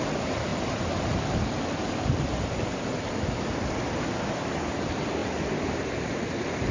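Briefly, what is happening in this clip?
Waterfall: falling water rushing steadily, an even noise with no let-up.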